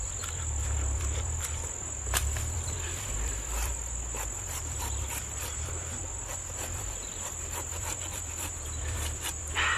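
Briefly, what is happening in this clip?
Steady high-pitched insect chorus throughout, with scattered crunches and clicks from a machete cutting and peeling green banana and from biting into fresh pineapple.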